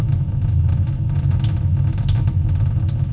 Sound effects > Objects / House appliances
Water dripping into the sink recorded with contact and seismic microphone
Water dripping into the sink recorded with a mix of contact and seismic sensors.